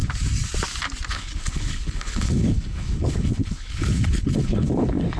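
Hands scraping and rubbing at something in a shallow plastic tray, with scattered small clicks, over a low uneven rumble that swells and fades.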